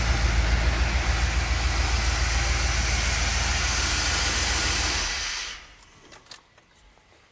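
1982 Corvette's 350 V8 with Cross-Fire throttle-body injection idling steadily, now running on a freshly replaced fuel pump after a crank-no-start fault. About five and a half seconds in the engine is switched off and dies away quickly, leaving a few faint clicks.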